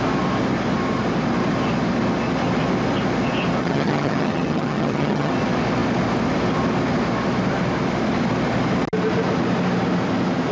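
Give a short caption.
Fire engine's diesel engine idling nearby, a loud steady drone with a low hum.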